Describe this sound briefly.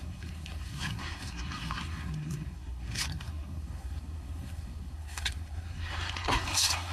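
Close-up chewing of a mouthful of fried chicken sandwich, slow and mostly soft.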